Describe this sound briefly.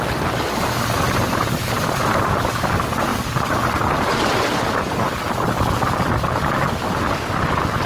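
Wind buffeting the microphone and rushing water on a boat under way at sea, a steady, rough noise that swells and eases.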